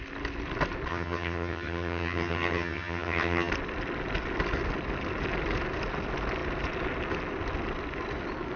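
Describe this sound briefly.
Techlife X7S electric kick scooter riding over a rough trail.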